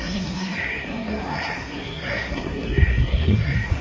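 Birds calling: one bird repeats a short call evenly, a little more than once a second, with thin high chirps from other birds over it. A low rumble on the microphone comes in near the end.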